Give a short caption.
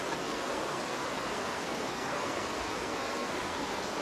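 River rapids flowing over rocks: a steady wash of water.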